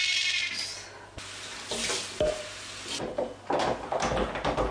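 Kitchen utensils and dishes being handled: a short rush of noise at the start, one sharp ringing clink about two and a half seconds in, then a fast run of clattering and scraping strokes from about four seconds in.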